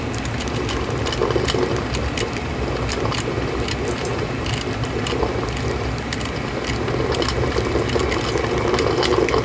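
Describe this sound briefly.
Black & Decker DCM6 single-cup coffee maker brewing: water boiling and gurgling in its 800-watt heater and trickling into the mug, with steady crackling.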